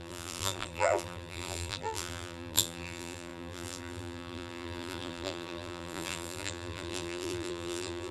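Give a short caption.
Steak knife and fork clicking and scraping on a wooden cutting board while chewing goes on.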